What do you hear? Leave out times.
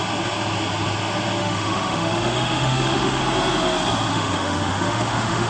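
Kubota M6040SU tractor's diesel engine running steadily as a continuous low drone, its pitch shifting slightly now and then.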